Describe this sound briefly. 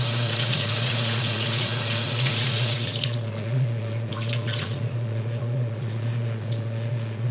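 Tap water running from a wall-mounted utility-sink faucet onto a sock being rinsed by hand.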